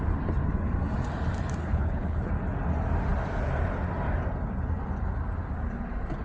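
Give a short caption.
Road noise of a moving car heard from inside: a steady low rumble of engine and tyres, with other traffic swelling past now and then.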